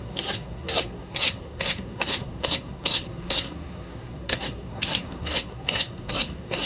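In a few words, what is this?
vegetable peeler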